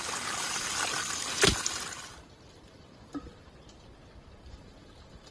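Running water pouring over raw cow-tail pieces being rinsed by hand in a bowl and metal colander, with one sharp knock about 1.5 s in. The water stops about two seconds in, leaving a faint outdoor background.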